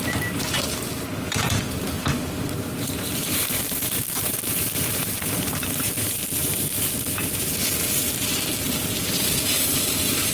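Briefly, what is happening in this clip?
Beaten egg sizzling in a hot square iron tamagoyaki pan.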